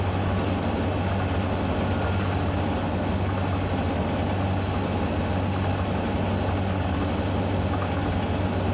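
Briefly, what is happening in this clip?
A Samsung front-loading washing machine and a Hoover Vision Tech tumble dryer running side by side, making a steady low mechanical hum as their drums turn.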